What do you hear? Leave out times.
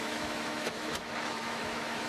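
Diesel engines of a concrete mixer truck and a concrete pump running steadily and loud while the mixer drum turns and discharges concrete down its chute into the pump hopper.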